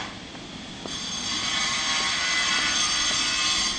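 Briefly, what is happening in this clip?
A high-pitched power tool whining at a construction site, running in two spells.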